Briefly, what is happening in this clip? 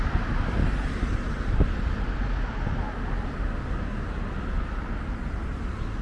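Steady city street traffic noise: cars' engines and tyres running along the road.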